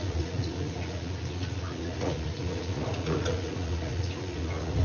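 Potato rolls deep-frying in hot oil, a steady sizzle with many small crackles and pops, over a low steady hum.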